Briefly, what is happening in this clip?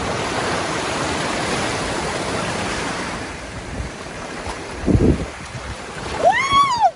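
Surf washing over shore rocks, with wind buffeting the microphone.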